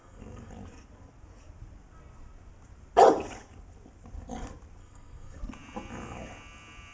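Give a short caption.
Two dogs, a Dogue de Bordeaux and a golden retriever, play-fighting.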